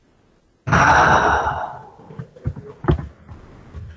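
A person's long breathy sigh about a second in, fading out, followed by a few faint clicks.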